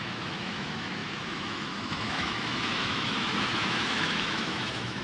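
Model railway freight train of tank wagons rolling past on the track, a steady rattling rush of small wheels on rails that swells about one and a half seconds in as the wagons pass closest and eases off near the end.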